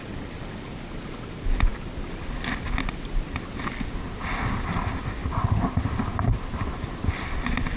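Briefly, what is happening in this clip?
Water sloshing and splashing around a wading fly angler as he handles the rod and line, with irregular rustles and knocks of jacket and gear.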